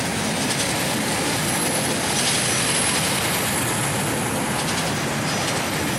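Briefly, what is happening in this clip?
Wagons of a Rollende Landstrasse freight train, loaded with lorries, rolling past with a steady loud rumble and clatter, and a thin high wheel squeal that comes and goes.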